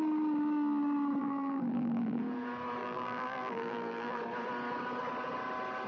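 Racing motorcycle engine running hard, its revs falling slowly over the first two seconds or so, then holding steadier and climbing slightly.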